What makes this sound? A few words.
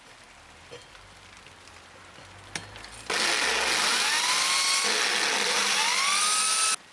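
electric drill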